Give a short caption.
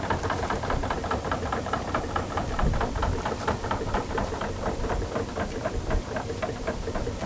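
Early-1900s threshing machine, refitted with a 10 hp electric motor, running as it threshes sulla seed.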